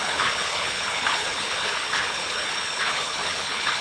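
Steam locomotive No. 1309, a Baldwin-built 2-6-6-2 Mallet, hissing steam as it approaches slowly, with a soft puff a little more than once a second.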